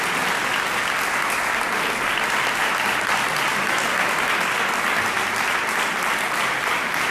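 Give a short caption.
Audience applauding, a dense steady clapping of many hands.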